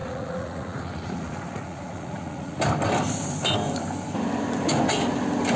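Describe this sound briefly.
A large vehicle engine running steadily.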